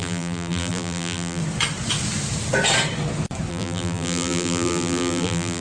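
Wok cooking on a restaurant jet burner: the gas burner running steadily under a carbon-steel wok while the food in it sizzles and steams, with a metal ladle stirring and clanking sharply against the wok a couple of times. The sound cuts out for an instant about halfway through.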